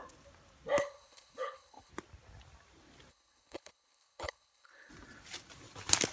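Short yelping animal calls, a few times, with a sharp knock and a dull thud near the end.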